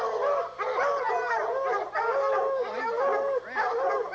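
Several hunting hounds baying together: many short, arched, overlapping bawls at different pitches, with no break.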